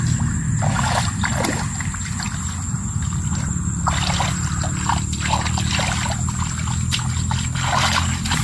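Hands splashing and sloshing through shallow muddy water while groping in the mud, in irregular small splashes that grow busier in the second half, over a steady low rumble.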